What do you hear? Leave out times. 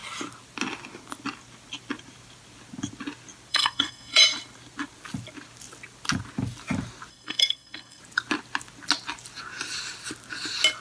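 Close-up chewing of crunchy chatpate (spiced puffed rice), with a metal spoon scraping and clinking on the plate as more is scooped up.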